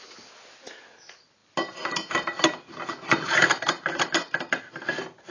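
Hex key turning a small bolt in the steel top plate of a camera-slider carriage: dense, irregular metal clicking and rattling that starts about one and a half seconds in, with a louder knock near the end.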